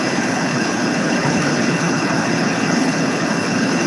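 Motor coach's engine running with a steady low rumble.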